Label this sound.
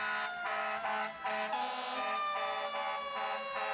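siren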